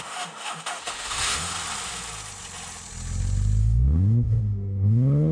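A car engine starting with a sudden burst of noise and clicks, then revving up and down several times.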